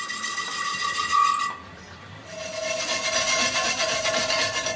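Lathe cutting tool turning the rim of a spinning aluminium alloy wheel, the cut giving a steady high whine over a scraping hiss. About two seconds in it goes briefly quieter, then resumes as a noisier scraping hiss with a lower steady whine.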